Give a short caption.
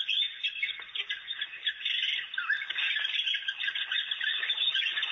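A pack of African wild dogs twittering: many overlapping high, bird-like chirps and squeaks, the social calls the pack makes when clustered together in a greeting.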